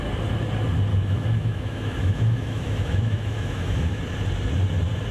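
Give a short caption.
Lowered classic pickup truck's engine rumbling loudly, its pitch rising and falling briefly.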